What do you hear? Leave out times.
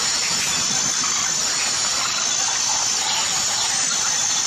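Nature ambience.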